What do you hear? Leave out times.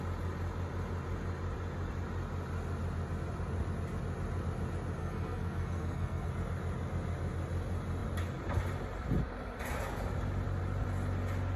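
Engines of two Bobcat skid-steer loaders running steadily as they carry the top section of a corn crib between them on pallet forks.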